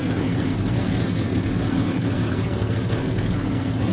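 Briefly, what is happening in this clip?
Original 1957 Chevrolet 283 small-block V8 idling steadily on a new carburetor, running as it should.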